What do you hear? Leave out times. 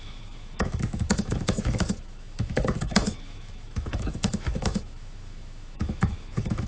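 Fast typing on a laptop's chiclet-style keyboard.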